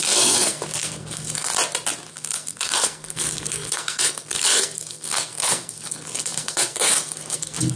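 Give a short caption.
Brown packing tape being peeled and ripped off a plastic courier mailer, with the mailer's plastic crinkling under the hands: a long run of irregular rasping rips and rustles.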